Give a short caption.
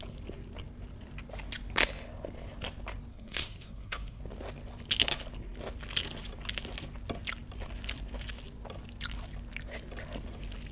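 A person chewing and crunching food close to the microphone, with frequent sharp, crisp crunches and mouth sounds scattered throughout.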